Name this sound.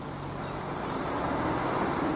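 crossing bell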